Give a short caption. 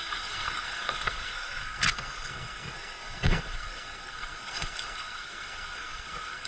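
Kayak paddled down a shallow rapid: a steady rush of white water with small paddle splashes and ticks.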